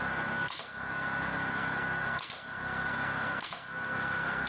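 Pneumatic finish nailer firing four times, each a sharp crack as it drives a nail into a wooden board, spaced about a second apart. Underneath runs the steady hum of a Honda 1000i generator.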